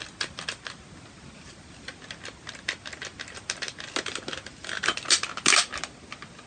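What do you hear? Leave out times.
Hard plastic toy foam blaster being handled: scattered small clicks and rattles of its plastic parts.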